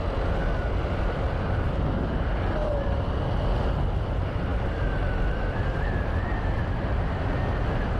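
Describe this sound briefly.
Motorbike running steadily at cruising speed, its engine hum with a faint wavering whine under heavy wind and road noise on the rider's microphone.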